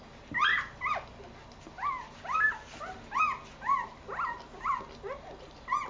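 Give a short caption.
Newborn golden retriever puppies squeaking and whimpering.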